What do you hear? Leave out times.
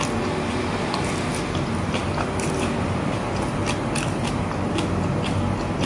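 Close-up chewing and biting of urap sayur, blanched vegetables and bean sprouts in spiced grated coconut, eaten by hand, with many small irregular crisp clicks and crunches.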